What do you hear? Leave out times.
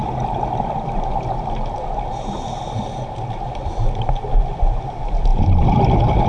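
Scuba diver breathing through a regulator underwater.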